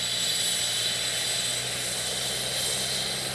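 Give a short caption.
Medevac helicopter running on the ground with its main rotor turning ahead of takeoff.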